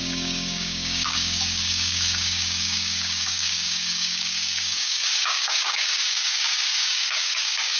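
Garlic, anchovy, sliced onion and shimeji mushrooms sizzling steadily in olive oil in a frying pan over low-medium heat. Clicks and scrapes of a utensil stirring them come more often in the second half.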